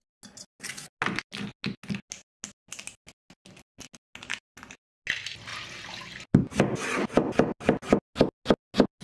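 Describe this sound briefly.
Close-up kitchen prep sounds: a long run of sharp clicks and cracks as a raw crab's shell and legs are broken apart and cleaned by hand.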